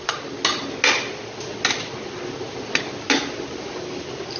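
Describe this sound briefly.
An eggshell tapped with the handle of a ladle to crack it: six short, sharp taps at uneven intervals.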